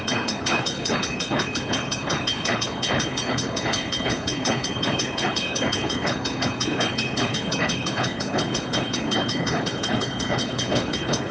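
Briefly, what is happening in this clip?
Steam locomotive No. 18 working slowly past with its passenger train: an even, unbroken run of exhaust beats and the clatter of running gear and coach wheels on the rails.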